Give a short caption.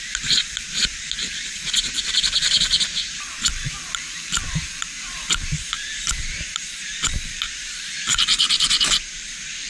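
Serrated steel striker of a Belmont ENBU fire starter scraped along its magnesium fire-starter rod in runs of rapid rasping strokes.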